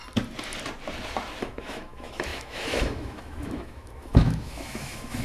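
Black ABS plastic carrying case being slid out of a cardboard box sleeve: cardboard scraping and rustling with light knocks, and one heavy thump about four seconds in.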